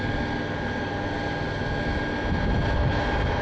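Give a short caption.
Wind gusting across the microphone in repeated low rumbles, over a steady mechanical hum that holds one pitch throughout.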